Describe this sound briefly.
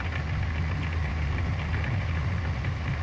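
Clausing horizontal milling machine with a toothed side-milling cutter climb-milling a slot in an aluminum bar: a loud, steady machine drone under the rasping, chattering noise of the teeth cutting metal.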